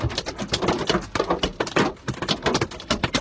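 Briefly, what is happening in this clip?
Hailstones pelting a car, heard from inside the cabin.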